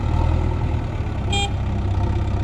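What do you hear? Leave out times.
Diesel engines of a JCB backhoe loader and a farm tractor running.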